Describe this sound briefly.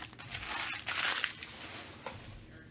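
Foil trading-card pack wrappers being torn open and crinkled by hand, in four spells of rustling with short quiet gaps between them.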